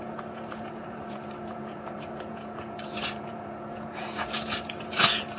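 Boiled crawfish shells being cracked and peeled apart by hand: a few sharp crackles and snaps, mostly in the second half, over a faint steady hum.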